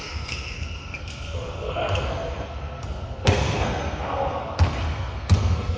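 Basketball bouncing on a hardwood gym floor, three loud bounces in the second half that ring in the hall, with players' voices talking.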